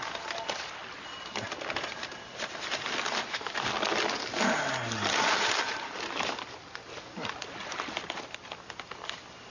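Newspaper crinkling and rustling as it is unfolded by hand, with many small crackles, loudest in the middle. A brief low call falls in pitch about four and a half seconds in.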